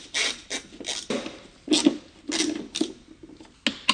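Hand ratchet turning a bolt, its pawl rasping in short bursts on each back-stroke: about eight strokes at an uneven pace of roughly one every half second.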